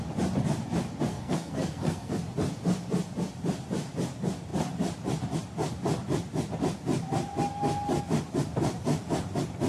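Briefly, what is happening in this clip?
Steam locomotive chuffing in a rapid, even rhythm with hiss as the train runs.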